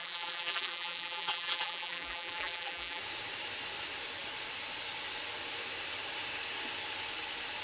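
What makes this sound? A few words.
frying pan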